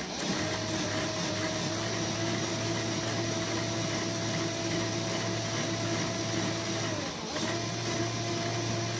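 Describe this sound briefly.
Lego Technic motor-driven twin-cam engine model and 8-speed gearbox running: plastic gears and pistons clatter steadily over an electric motor whine.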